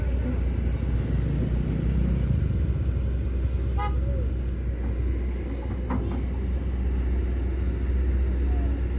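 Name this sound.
vehicle horn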